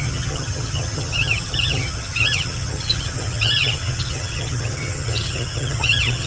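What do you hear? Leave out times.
Small birds calling.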